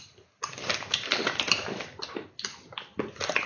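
A plastic snack pouch crinkling and rustling in the hands as it is opened: a quick, irregular run of sharp crackles.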